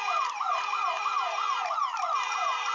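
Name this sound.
siren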